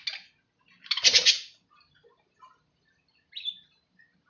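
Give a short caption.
Pet budgerigars chirping.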